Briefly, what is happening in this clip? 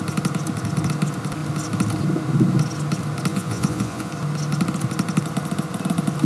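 Stylus tip tapping and sliding on a tablet's glass screen during handwriting, a quick, irregular run of light clicks.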